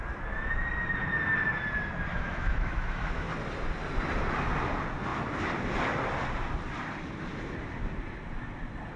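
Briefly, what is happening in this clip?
Boeing 767-300ER's turbofan engines whining over a low rumble as the jet lands and rolls out.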